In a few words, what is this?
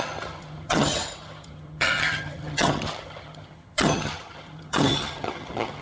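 pistol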